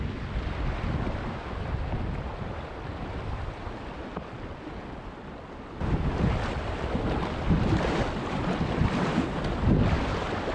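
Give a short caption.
River water rushing and splashing around a kayak surfing a standing wave in a rapid, with wind noise on the microphone.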